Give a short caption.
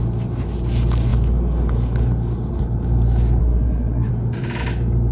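Handling noise from a phone being gripped and repositioned: scattered rubbing and scraping on the microphone.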